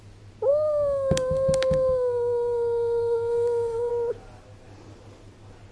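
A domestic cat giving one long, drawn-out yowl lasting several seconds, starting about half a second in, its pitch falling slightly. A few sharp clicks come during the first part of the call.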